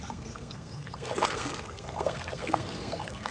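Shallow water sloshing and splashing irregularly around the legs of people wading and dragging a fine mosquito net through a muddy pond.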